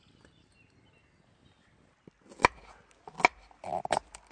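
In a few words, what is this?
knife chopping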